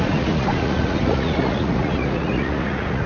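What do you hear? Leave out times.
Steady rushing outdoor ambience noise, with a few faint high chirps now and then.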